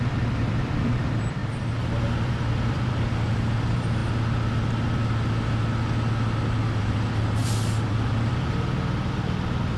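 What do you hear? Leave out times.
Heavy diesel dump-truck engines running close by, the engine note shifting a couple of times, with about four short hisses of air brakes.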